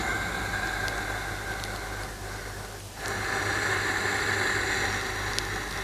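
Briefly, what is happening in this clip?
A person's slow, faint breathing while holding a yoga pose.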